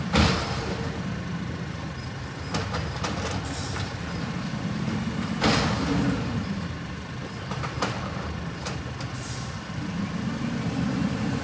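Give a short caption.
Peterbilt 320 automated side-loader garbage truck's diesel engine revving up and settling back again and again as its arm lifts and empties recycling carts. Several sharp bangs and hisses come in between.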